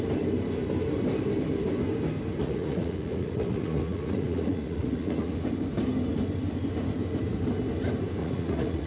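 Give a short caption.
Passenger train running at speed, heard from on board: a steady low rumble of wheels on the rails, with scattered clicks as the wheels pass over rail joints.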